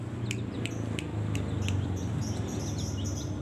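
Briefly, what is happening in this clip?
Young green junglefowl chirping in short high peeps, with wings fluttering as they hop about.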